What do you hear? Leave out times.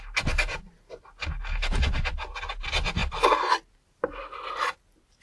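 Kitchen knife scraping and slicing against a wooden cutting board as spoon worms are cut open and cleaned.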